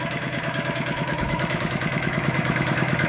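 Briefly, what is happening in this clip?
Scratch-built single-cylinder flame licker (vacuum) engine running steadily on its methylated-spirit burner, a quick, even beat of strokes.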